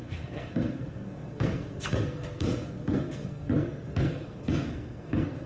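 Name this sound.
basketball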